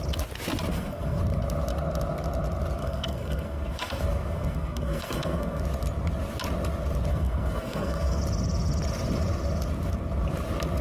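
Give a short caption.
Kick scooter's small hard wheels rolling on rough asphalt: a steady rumbling hum with scattered clicks and knocks over cracks and bumps.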